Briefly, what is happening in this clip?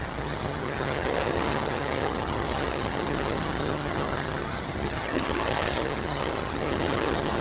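Sea waves washing against shore rocks, with wind buffeting the microphone.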